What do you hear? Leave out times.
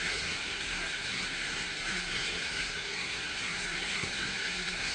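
Snowmobile engine running under way along a snow trail, its pitch rising and falling a few times with the throttle.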